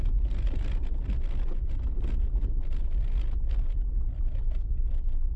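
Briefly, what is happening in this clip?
Jeep driving over a rocky dirt track.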